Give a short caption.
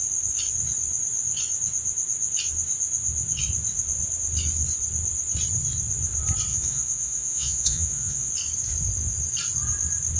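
Crickets trilling steadily at a high pitch.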